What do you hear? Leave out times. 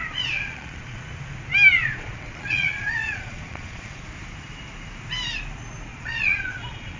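Kitten meowing over and over.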